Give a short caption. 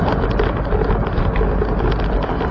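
Riding noise of a bicycle picked up by a camera on the bike or rider: a steady low rumble of wind and road, with frequent irregular rattling clicks.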